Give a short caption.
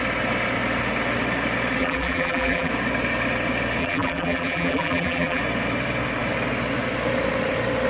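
Baroness LM320AF ride-on front-deck mower running steadily while it cuts tall grass.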